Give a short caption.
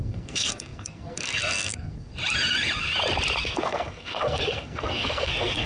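Fishing tackle at work.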